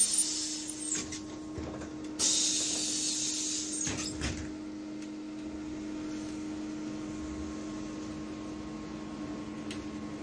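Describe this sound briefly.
MAZ 205 city bus running, heard from inside the cabin: the engine drones steadily.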